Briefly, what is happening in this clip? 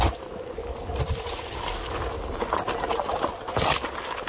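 Onewheel electric board rolling over a dirt trail: a steady rumble of the tyre on gravel with a faint hum, broken by several sharp knocks from bumps.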